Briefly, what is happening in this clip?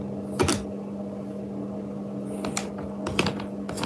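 Sparse, soft crinkles and clicks of plastic as a cat shifts inside a thin plastic bag and mouths a plastic back-scratcher head, about seven small sounds spread irregularly over a steady low hum.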